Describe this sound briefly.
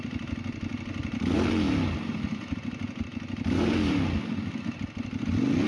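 Ducati 1098's L-twin engine through a MIVV Suono slip-on exhaust, idling and blipped over and over: more than a dozen quick revs that rise and fall back to idle, two of them held a little longer.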